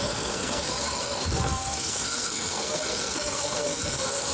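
Oxy-fuel cutting torch hissing steadily as its oxygen jet cuts a curve through thick steel plate. There is a low thump about one and a half seconds in.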